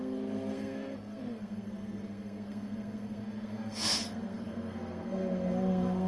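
BMW E30 race car's straight-six engine running steadily, heard from inside the stripped cockpit. Its pitch dips slightly about a second in and rises a little again past five seconds, with a short hiss about four seconds in.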